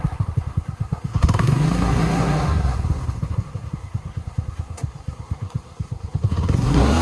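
Small engine of an off-road buggy revving in surges, dropping to a slow chugging idle in between, with a sharp rev climbing and easing off near the end: the driver is trying to power the stuck buggy free.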